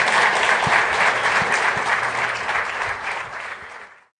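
Audience applauding at the end of a talk, many hands clapping together; it fades slightly and then cuts off suddenly a little after four seconds in.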